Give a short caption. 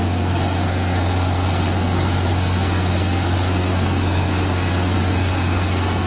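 New Holland T8050 tractor's diesel engine running steadily with a loud low drone.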